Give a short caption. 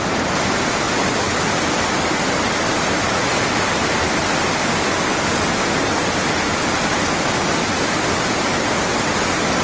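A waterfall's steady, loud rush of water pouring and splashing down a rock face.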